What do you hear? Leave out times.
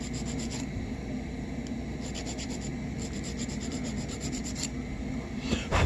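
Hand file rasping in rapid, even strokes across the burred threads of a brass pipe coupler, in two spells, to straighten out damaged threads.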